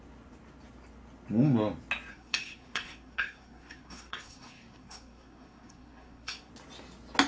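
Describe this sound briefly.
Chopsticks and a spoon clicking and scraping against plates and bowls while eating, in scattered, irregular taps.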